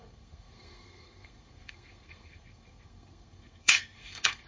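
Beretta 81BB pistol's hammer snapping down as a spring trigger-pull gauge breaks the single-action trigger: one sharp metallic click about four seconds in, followed by two lighter clicks, after a few seconds of faint handling ticks.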